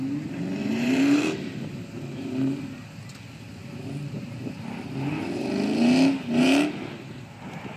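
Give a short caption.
Car engine revved hard over and over while the car does circle work on grass, the revs climbing in repeated sweeps and dropping back, with a few short loud bursts at the highest peaks.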